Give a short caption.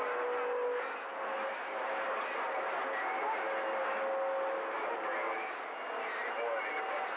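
Radio receiver static with several steady heterodyne whistles sliding in and out.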